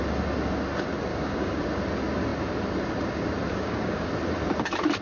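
Steady running noise inside a car cabin, a low hum under an even hiss, with a few sharp clicks and a brief rustle near the end.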